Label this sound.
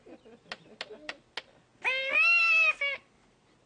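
animal cry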